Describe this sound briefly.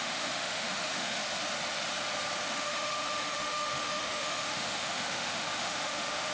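Claas Lexion 8700 combine harvesting grain maize and unloading into a tractor-drawn trailer alongside.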